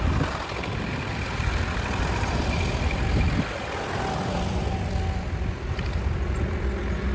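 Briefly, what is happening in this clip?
Tractor engines running as tractors drive past one after another: a steady low engine drone that swells and fades with each pass. The audio plays slightly faster than real time.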